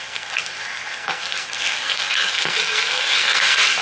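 Clear plastic bag crinkling and rustling as a tripod is slid out of it, getting louder in the second half, with a few light clicks and knocks from the tripod.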